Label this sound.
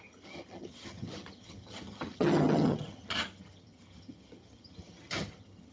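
power drill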